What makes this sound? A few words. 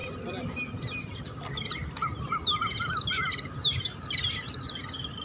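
bird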